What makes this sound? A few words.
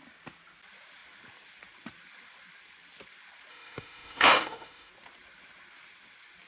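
sticks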